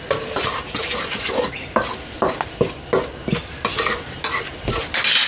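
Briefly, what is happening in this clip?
A metal spoon stirring and scraping through flour in a stainless steel bowl, with many short clinks against the bowl.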